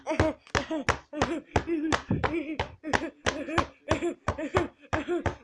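A child's voice chanting a short syllable over and over in quick succession, about three to four times a second, each one starting sharply with a rise and fall in pitch.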